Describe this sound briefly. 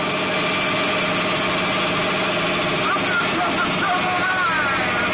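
Live rock band's amplified instruments holding a loud, steady drone without drums, with a voice wailing in a few short up-and-down glides over it.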